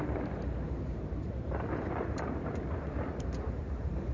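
A dense barrage of fireworks explosions blurring into a steady deep rumble, with a few sharp high crackles around the middle.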